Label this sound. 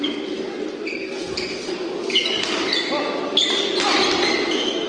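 shoe squeak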